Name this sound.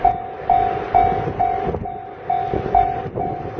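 level crossing bell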